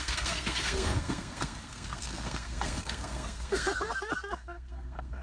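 A tall stack of cardboard boxes topples off a forklift and crashes to the floor, a loud clatter of many impacts over about three seconds, over the steady low hum of the forklift's engine running. A person's voice cries out near the end.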